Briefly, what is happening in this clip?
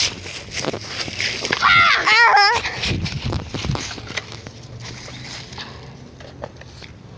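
Dry fallen leaves crunching and rustling underfoot as people scramble across a leaf-covered lawn.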